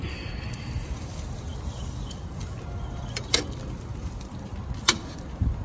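Metal grill tongs clicking sharply twice against the gas grill's grates while beef steaks are laid on, over a steady low rumble.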